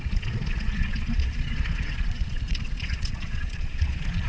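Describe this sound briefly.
Underwater sound recorded by a GoPro Hero5 beneath the sea surface: a steady, muffled low rumble of moving water with scattered faint clicks and crackles.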